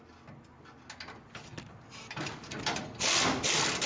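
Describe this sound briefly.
Pneumatic wrench on a long extension loosening bumper mounting bolts.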